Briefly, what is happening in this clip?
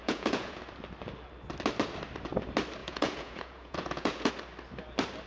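Fireworks display.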